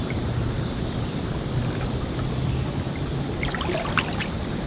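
River water lapping around a man standing chest-deep, over a steady low rumble, with a short run of small splashes about four seconds in as a catfish is released and swims off.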